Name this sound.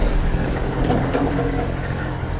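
horn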